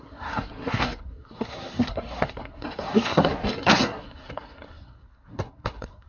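Camping gear being pulled out of an SUV's cargo area: rustling and scraping of fabric bags sliding against each other and the load, including a stove's padded carry bag, with a few sharp knocks near the end.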